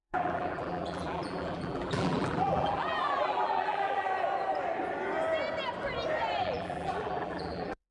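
Volleyball rally in a large gym: a sharp hit of the ball about one and a half seconds in, then players calling out over the hall's echo.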